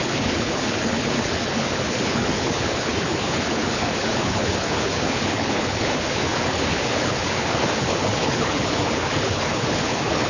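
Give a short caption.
Shallow, rocky river rushing over stones and around boulders: a steady, even rush of water.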